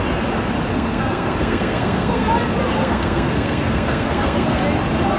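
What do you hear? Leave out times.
Railway platform ambience: a steady low rumble with faint distant chatter from people waiting.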